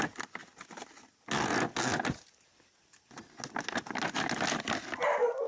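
Stiff plastic cat-food bag crinkling and rustling in loud bursts as it is handled and pulled open at its resealable top. Near the end a short falling animal cry.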